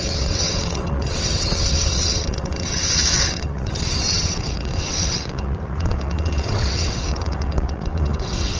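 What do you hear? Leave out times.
Daiwa Certate spinning reel being cranked steadily, its gears and line roller whirring as a hooked fish is played in, over a low continuous rumble.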